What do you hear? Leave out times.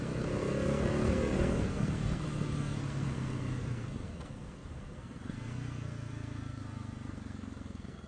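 Husqvarna TR 650 Strada's single-cylinder engine running under way at a steady pace.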